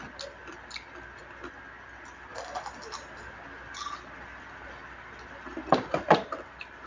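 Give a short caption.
A person biting into and chewing crispy fried skin (chicharon).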